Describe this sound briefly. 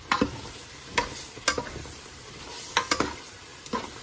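Metal spoon scraping and knocking against a metal pot as chicken masala is stirred while it fries, over a steady sizzle of the chicken frying in the ghee it has released.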